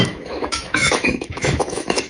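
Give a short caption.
A person chewing and smacking wet mouthfuls of red-braised pork, irregular and close to the microphone, with a few sharper clicks of wooden chopsticks against a ceramic bowl.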